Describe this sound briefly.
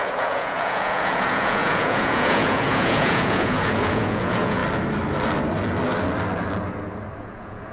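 Jet noise from a Eurofighter Typhoon's twin EJ200 turbofan engines, loud throughout.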